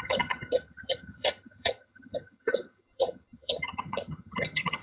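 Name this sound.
scraping blade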